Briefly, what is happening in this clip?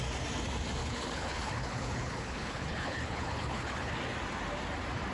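Wind noise on the microphone of a camera carried on a moving bicycle, a steady uneven low rumble, over city street traffic.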